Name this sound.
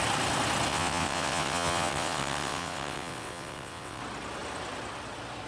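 truck engine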